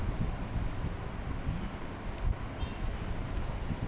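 A low, uneven rumble of wind buffeting the microphone.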